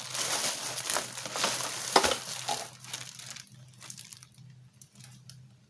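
Cellophane packaging on kitchen utensils crinkling as the wrapped items are handled and laid down, with one light knock a couple of seconds in. The crinkling thins out to faint scattered crackles after about four seconds.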